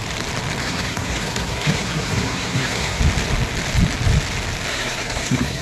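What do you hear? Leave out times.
Steady rain falling, an even hiss throughout.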